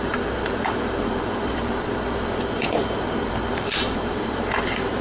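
Plastic model parts being handled and set down on a workbench: a few light taps and clicks, with one sharper click about three and a half seconds in, over a faint steady hiss.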